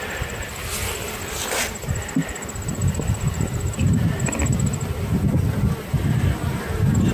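Honey bees buzzing around an open mini nuc hive, with a few light knocks from the wooden lid being handled.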